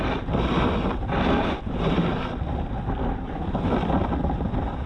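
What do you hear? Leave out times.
Snowboard sliding and carving down a groomed slope, its edges scraping and hissing over the snow in uneven surges, with wind rushing over the microphone.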